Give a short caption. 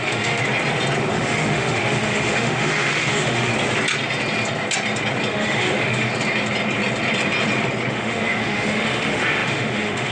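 Powered sheet rolling machine running steadily: its motor and gear drive hum with a constant mix of tones, with scattered clicks and clanks as a metal sheet is rolled between its rollers.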